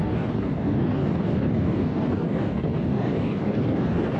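Steady, heavy wind buffeting the microphone on the deck of a moving river passenger ship, over the rush of choppy river water.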